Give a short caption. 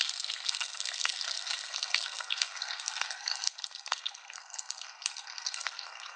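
Oil sizzling and crackling in a shallow pan as banana-leaf parcels of chicken geeli dosa fry over a wood fire: a steady, dense crackle full of small pops.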